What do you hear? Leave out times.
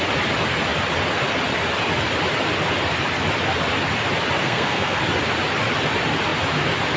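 Water spilling over a low weir into a shallow river, a steady rushing noise.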